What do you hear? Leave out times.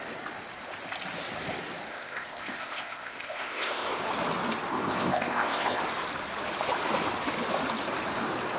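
Waves washing against a big lake's shore.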